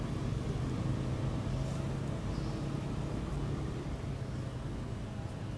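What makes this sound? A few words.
engine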